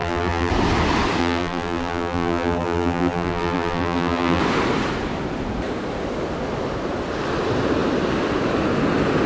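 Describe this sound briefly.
Small waves breaking and washing up a sandy beach.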